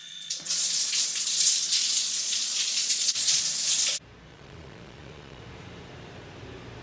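Shower running: a loud, steady hiss of water spray from about half a second in. It cuts off suddenly just before four and a half seconds in, and a low, steady rumble follows, heard from inside a car going through a car wash.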